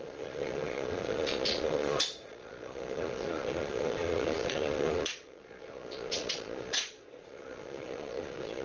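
Hammer striking a handled chisel driven into a red-hot square steel bar on an anvil, splitting it to separate a forged hummingbird's wings. Sharp metallic strikes come in small clusters at irregular intervals, over a steady background rush.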